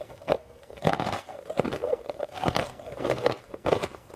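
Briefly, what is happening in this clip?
Close-up crunching of a block of ice dusted in matcha powder, bitten and chewed: a dense run of crisp crackles, bite after bite, with only short pauses.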